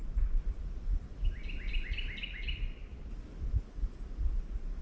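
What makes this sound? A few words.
bird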